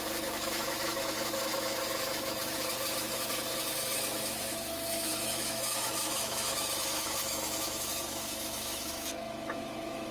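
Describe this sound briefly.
Benchtop bandsaw spinning up and running steadily, its blade cutting a small piece of wood along a marked bow-tie outline. The cutting comes in two long stretches with a short break in between, where only the motor and blade hum.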